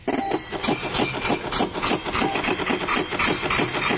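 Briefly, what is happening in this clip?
Xprinter XP-76 76 mm dot-matrix receipt printer printing a test page.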